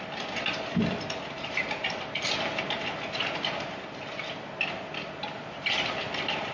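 White plastic spoon stirring borax into warm water in a clear plastic cup, clicking and tapping against the cup's sides: a run of light, irregular clicks that thins out about halfway through, with a short cluster of taps near the end as the cup is handled.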